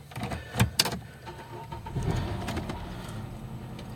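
A car's engine being started: a few sharp clicks, then cranking about two seconds in, and the engine settling into a steady low idle.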